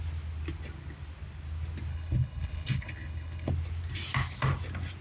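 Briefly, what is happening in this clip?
Small craft scissors snipping through narrow die-cut pieces of cardstock: a few faint, separate snips.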